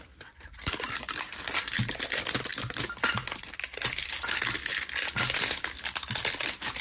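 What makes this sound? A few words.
plastic wrap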